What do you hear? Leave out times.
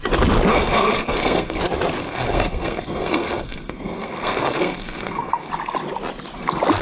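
Baitcasting reel being cranked by hand to retrieve line, with irregular handling noise and scattered clicks, and short bird chirps in the background.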